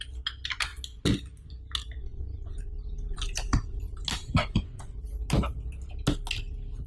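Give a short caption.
Hands handling a shrink-wrapped cardboard laptop box: crinkling plastic wrap, fingers tapping and rubbing on it, and the box knocking and sliding on a table. The sounds come as scattered sharp taps and clicks, with a couple of short crinkly rustles.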